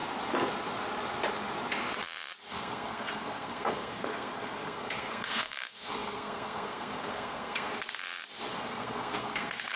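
Millermatic 141 MIG welder laying short tack welds on thin automotive sheet metal: four brief bursts of arc crackle, each about half a second, a couple of seconds apart. The tacks overlap and build up into a continuous seam weld.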